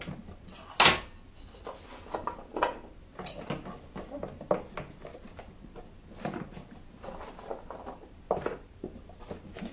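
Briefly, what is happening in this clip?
Scattered taps, knocks and rustles of vegetables being handled and layered into a plastic pickle drum.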